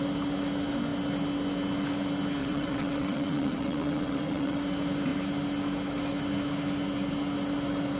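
A steady machine hum with one constant low tone over a faint even hiss, with a soft tick about five seconds in.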